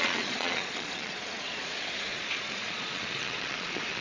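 Motorcycle riding over a potholed street: two sharp knocks within the first second, then steady road and wind noise.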